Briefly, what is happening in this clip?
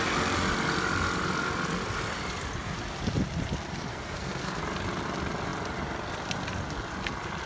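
Road traffic passing with wind on the microphone.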